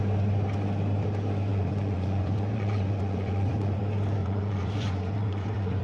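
Conveyor belt running with a steady motor hum, and a few light clicks as ash gravel rides along the belt.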